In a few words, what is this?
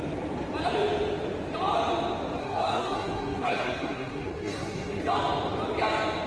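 drill team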